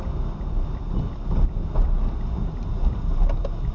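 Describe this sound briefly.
Road and engine rumble inside a moving car, picked up by a windshield-mounted dashcam's microphone.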